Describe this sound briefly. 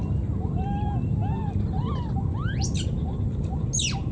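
Baby macaque giving a long run of short, thin whimpering coos, each rising and falling in pitch.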